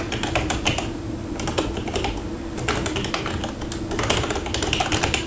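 Typing on a computer keyboard: quick runs of key clicks with short pauses between them, as a web address is typed out.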